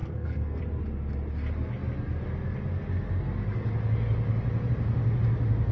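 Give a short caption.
Scania K320UB city bus running under way, heard from inside the cabin.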